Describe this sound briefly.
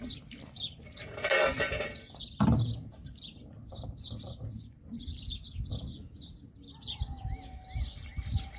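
Birds chirping over and over in short high notes.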